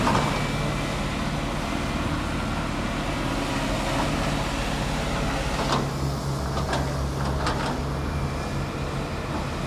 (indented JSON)
{
  "date": "2011-05-13 14:56:00",
  "description": "Brussels, Rue Godecharle, Chantier - Construction site.",
  "latitude": "50.84",
  "longitude": "4.37",
  "altitude": "73",
  "timezone": "Europe/Brussels"
}